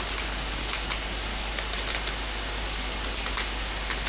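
Light, irregular keystrokes on a computer keyboard as a web address is typed, with one sharper click about three and a half seconds in, over a steady low background hum.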